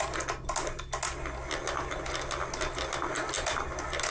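Light, irregular clicking and rubbing from a Singer 401A sewing machine's cam stack and gears as they are turned by hand and wiped with a cloth rag, over a faint steady low hum.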